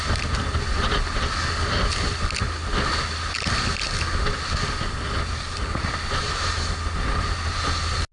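Strong wind buffeting the microphone on a small boat moving through rough, stormy sea, with water rushing along the hull and a few brief knocks. Near the end it breaks off and comes back louder.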